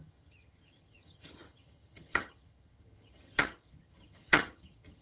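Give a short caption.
Chef's knife slicing down through a halved onion and striking a wooden cutting board.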